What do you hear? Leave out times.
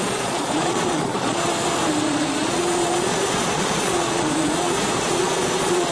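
72-volt electric quad's motor whining.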